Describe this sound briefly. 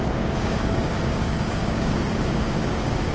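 BMW S1000RR inline-four engine holding a steady tone at constant cruising speed, under heavy, even wind rush on the rider's microphone.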